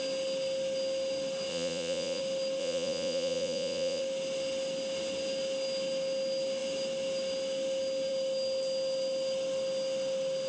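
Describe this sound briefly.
Red canister wet/dry vacuum running with a loud, steady whine as its hose nozzle sucks up old grout scraped from the joints of a tiled floor.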